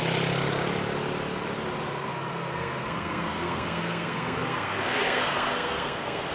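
Street traffic: a motor vehicle's engine running close by, loudest about half a second in, and another vehicle passing a little past halfway through.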